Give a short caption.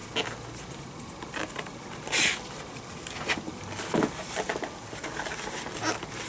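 A glove lace being threaded and pulled through the fingertip holes of a leather baseball glove: scattered rustling and rubbing of lace against leather as the glove is handled.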